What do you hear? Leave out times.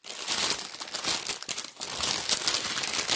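Crinkling plastic wrap around a bundle of diamond painting drill bags being handled and pulled at.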